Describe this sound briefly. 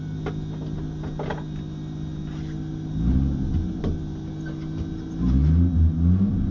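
Holden VL Commodore Turbo's turbocharged 3.0-litre straight-six heard from inside the cabin, idling steadily.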